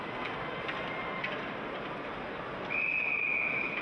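Steady arena crowd noise with a few sharp clicks of sticks and puck on the ice, then about three seconds in a referee's whistle blows one shrill, steady blast for about a second, signalling a stoppage in play as players pile up along the boards.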